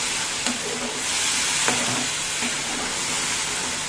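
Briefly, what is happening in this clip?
Potatoes in mustard and green-chilli paste sizzling steadily in hot oil while a silicone spatula stirs them round the pan, the masala being fried down (kosha).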